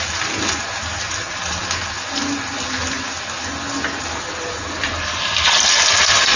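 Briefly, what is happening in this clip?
Chow pakoda (noodle-and-onion fritter) mixture sizzling in hot oil in a nonstick frying pan.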